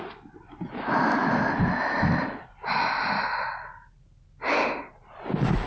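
A woman's slow breaths and sighs close to a binaural dummy-head microphone: several drawn-out exhalations one after another, with short pauses between them.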